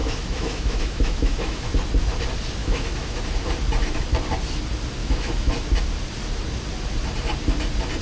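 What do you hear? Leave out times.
Felt-tip marker writing on a sheet of paper: faint, irregular scratching strokes of the tip across the page.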